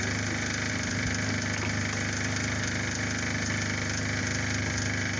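An engine idling with a steady low drone.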